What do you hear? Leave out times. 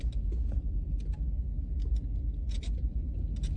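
Low steady rumble of a vehicle driving along a campground road, heard from inside the cabin, with scattered light clicks and rattles.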